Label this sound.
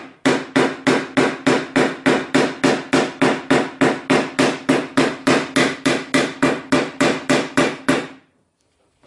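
hammer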